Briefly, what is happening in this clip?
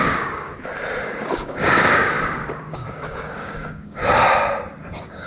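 A man's heavy, pained breathing after a hard crash.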